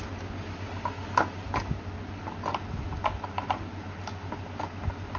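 Scattered light clicks and taps of a metal projector lens unit and a plastic fog lamp housing being handled and knocked together, the sharpest about a second in, over a steady low hum.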